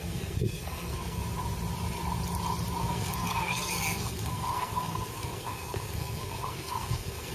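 A lump of sodium-bearing slag plops into a glass of water, and the water then fizzes and bubbles as the sodium reacts with it and frees itself from the slag.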